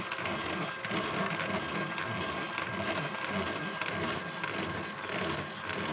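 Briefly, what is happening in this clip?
Drill press with its bit cutting into metal.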